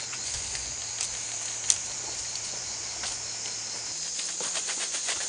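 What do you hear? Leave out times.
Jungle insects droning, one steady high-pitched tone.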